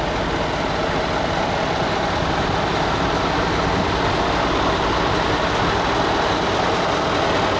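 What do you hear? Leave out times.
Scania P400 tipper truck's 13-litre six-cylinder diesel engine running steadily.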